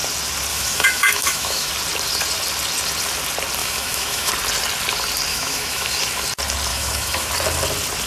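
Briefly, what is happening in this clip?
Ground pork and green onion frying in a nonstick pan with a steady sizzle, growing slightly louder, as cubes of soft tofu sit in the pan. A few light knocks come through the sizzle.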